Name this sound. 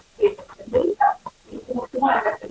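voice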